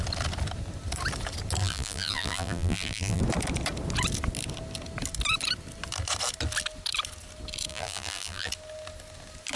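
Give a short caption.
Hand tools and metal parts clinking, rattling and clanking in irregular clicks as the fuel lines and hold-down bolts are worked loose from a jet ski's fuel tank.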